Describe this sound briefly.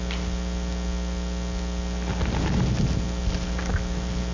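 Steady electrical mains hum: a low buzz with many evenly spaced overtones.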